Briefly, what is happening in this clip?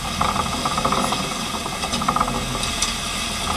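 Steady hiss of a sportfishing boat under way, its wake churning white astern, with a faint engine hum underneath.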